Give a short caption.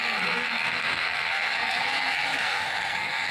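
Motorized toy train running steadily along plastic track.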